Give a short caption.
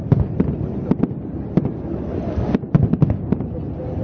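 Aerial fireworks shells bursting in a rapid, unbroken series of bangs over a continuous deep rumble.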